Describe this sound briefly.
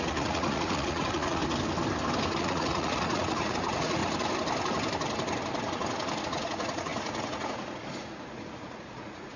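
A Class 37 diesel-hauled train of coaches running slowly through a junction.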